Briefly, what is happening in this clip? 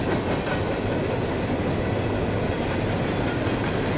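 A long freight train of tank cars and boxcars rolling past. Its wheels click over the rail joints with a loud, steady rumble.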